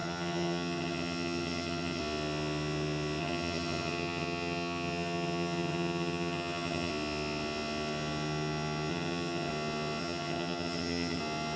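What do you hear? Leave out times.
HobbyZone Super Cub RC plane's electric motor and propeller running steadily in flight, heard from a camera on board: a loud whining hum with small shifts in pitch.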